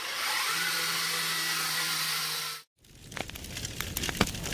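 A vintage cine camera's motor whirs steadily with a low hum and cuts off suddenly about two and a half seconds in. Then burning fire-show props crackle and snap over outdoor background noise.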